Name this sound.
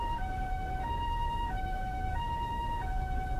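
ambulance siren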